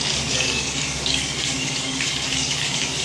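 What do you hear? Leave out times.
A pot of noodles boiling in water, with a steady bubbling hiss and small clicks from a metal spoon stirring it.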